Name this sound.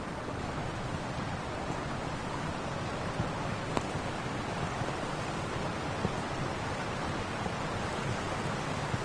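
running water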